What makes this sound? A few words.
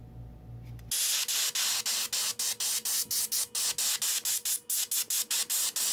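airbrush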